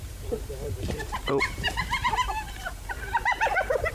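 Spotted hyenas squeaking: runs of short, high, arched squeals, one group about two seconds in and a quicker run of about six near the end.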